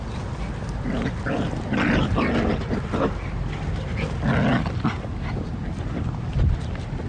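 Puppies barking and yapping in rough play, in a string of short outbursts through the middle. A brief low thump comes near the end.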